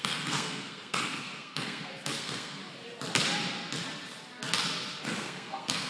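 A basketball bouncing on a hardwood gym floor: a run of irregularly spaced thuds, each with a hall echo.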